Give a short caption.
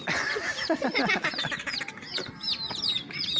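Young chickens peeping over and over in short high chirps.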